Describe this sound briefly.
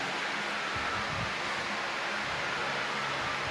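Steady background noise with a faint low hum running under it, and no distinct single event.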